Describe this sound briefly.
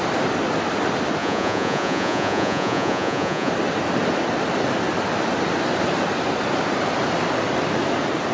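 Loud, steady rush of white water, the sound of a waterfall or rapids heard up close.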